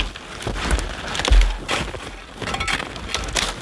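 Frozen, ice-coated branches being snapped and broken off by hand: a run of sharp cracks and brittle snaps with rustling twigs, the loudest snap about a second in.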